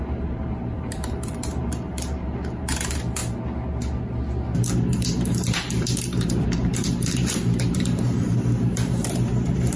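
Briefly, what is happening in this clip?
Protective tape being peeled and picked off a new refrigerator's textured metal top: a long run of quick crackling rips and plastic crinkles over a steady low hum.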